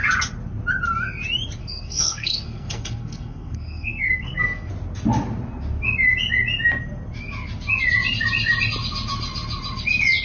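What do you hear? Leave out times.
White-rumped shama (murai batu) mating calls: a string of short chirps and whistled notes.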